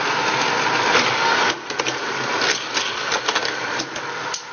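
Motorized toy car track booster running with a steady whir, while toy cars clatter and click against the plastic track several times from about two seconds in.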